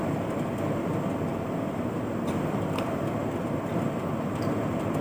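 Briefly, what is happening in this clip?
Steady noise of a room air conditioner running.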